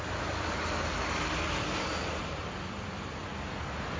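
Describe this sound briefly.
Road traffic passing one vehicle after another: tour buses, cars and motorcycles, their engine and tyre noise swelling and fading with each pass-by.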